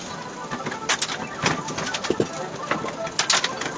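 Irregular metallic taps and clicks from an aluminum hood panel being handled and fitted against a steel car frame, with a short squeak of metal on metal about two and a half seconds in and a quick cluster of clicks near the end.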